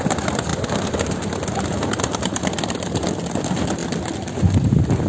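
A flock of domestic pigeons fluttering down to feed: a dense, continuous patter of wingbeats and scuffling.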